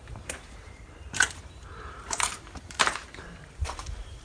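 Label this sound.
footsteps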